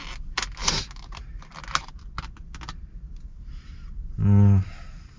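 Clear plastic takeaway food container crackling and clicking as it is handled, with a short low hummed voice sound about four seconds in.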